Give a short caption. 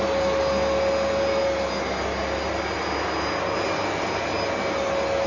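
Vax upright carpet washer running steadily, a constant motor whine with a steady hum, its level swelling and easing slowly as it is pushed back and forth over carpet.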